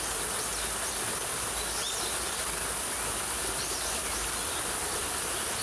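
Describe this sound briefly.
Small stream cascade pouring over rocks, a steady rush of water. Scattered short bird chirps come and go over it, with a steady high-pitched insect drone behind.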